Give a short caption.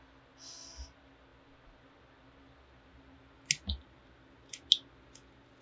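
Small scissors snipping the leathery shell of a ball python egg to open it before hatching.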